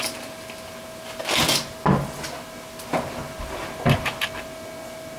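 A handful of scattered clicks and soft knocks, the loudest about a second in, over a faint steady hum.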